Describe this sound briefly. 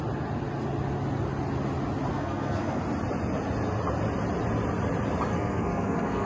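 Case CX330 excavator's diesel engine running at idle.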